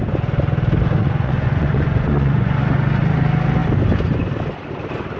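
A motor vehicle's engine running steadily, then dropping away about four seconds in.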